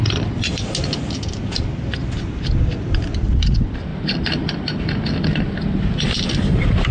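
Hands fitting the inlet connector of a new water booster pump and turning the caps on its top: an irregular string of small clicks and knocks.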